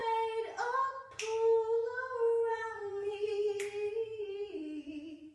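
A young woman singing unaccompanied, holding long sustained notes that step down lower near the end.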